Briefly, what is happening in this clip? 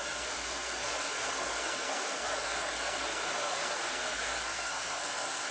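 Dry ice blasting gun firing a steady, unbroken hissing jet of compressed air and dry ice pellets against a car's underbody, stripping off grime.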